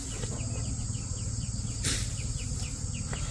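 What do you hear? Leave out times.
Farmyard poultry calling, with many short clicks and taps scattered throughout.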